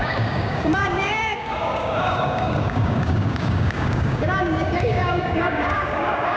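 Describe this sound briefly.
Basketball being dribbled on a hardwood gym floor during a youth game, with repeated sharp bounces and sneakers squeaking as players run and cut.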